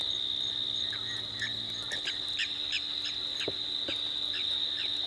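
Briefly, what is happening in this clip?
Night chorus of insects.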